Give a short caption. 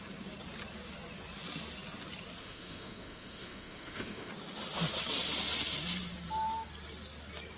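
Insects droning in a steady, high-pitched chorus.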